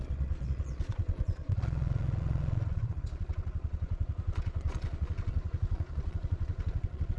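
Small motorcycle engine running with a rapid, even pulse, briefly louder and smoother about two seconds in, with a few light clicks and rattles over it.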